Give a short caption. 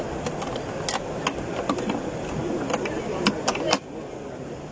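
Irregular light clicks and taps, about a dozen, over a steady low background murmur.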